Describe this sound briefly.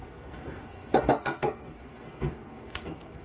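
Egg tapped against the rim of a glass measuring cup and cracked open: a string of short sharp knocks and clinks.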